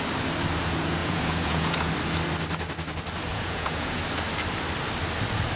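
A small bird's rapid, high trill of about ten quick notes in under a second, over a faint, steady outdoor hiss.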